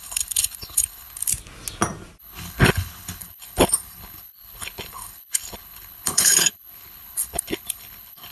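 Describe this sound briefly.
A knife cutting raw green plums and a metal spoon clinking and scraping against a ceramic bowl, in scattered short knocks and clicks.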